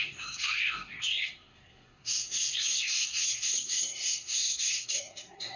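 Caged budgerigars chattering with rapid high chirps and squawks in two bursts, with a short pause after about a second and a half.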